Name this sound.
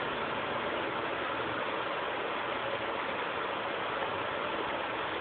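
background noise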